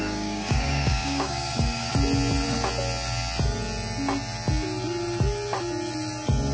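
Kemei KM-2002 cordless hair clipper running against the chin while trimming beard stubble: a steady motor-and-blade hum whose pitch shifts a little as the blades meet the hair, with short clicks now and then.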